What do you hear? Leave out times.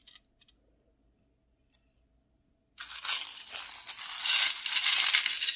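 Small plastic packets of glitter, beads and sequins handled and emptied into a glass baking dish: two noisy stretches of rustling and pouring.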